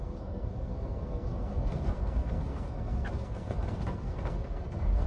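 Heavy truck driving on a rain-wet highway, heard inside the cab: a steady low engine and road rumble with tyre hiss from the wet asphalt and scattered faint knocks.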